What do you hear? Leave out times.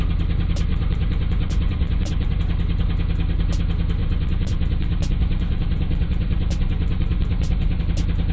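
B-52 SP-1804 18-inch subwoofer driven free air at large cone excursion, giving off a loud, steady low bass drone.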